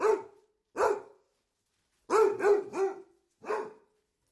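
Basset hound barking: seven short barks, with a quick run of three in the middle.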